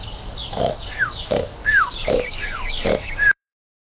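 An animal-like voice calling four times, about three-quarters of a second apart, each call with a short falling squeal, over higher chirps; it cuts off suddenly shortly before the end.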